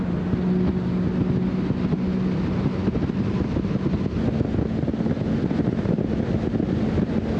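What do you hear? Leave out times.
Bass boat's outboard motor running at speed.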